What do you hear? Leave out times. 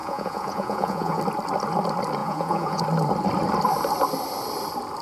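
Underwater sound of a scuba diver breathing through a regulator.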